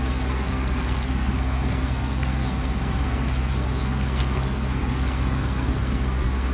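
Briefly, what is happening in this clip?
A steady low motor hum runs throughout.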